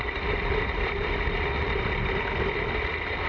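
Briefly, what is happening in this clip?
Small caged dirt-track race car's engine heard from on board, running steadily at speed through laps of the oval.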